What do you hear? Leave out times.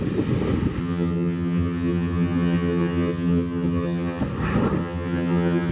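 McDonnell Douglas MD-83's two Pratt & Whitney JT8D-219 turbofans at takeoff power as the jet rolls, lifts off and climbs away: a loud, steady jet noise with a faint whine, mixed with wind buffeting on the microphone.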